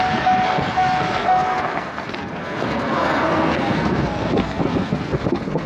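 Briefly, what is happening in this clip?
Pickup truck driving slowly over a rough farm yard, heard from inside the cab: a steady rumble with irregular knocks and rattles, and wind on the microphone.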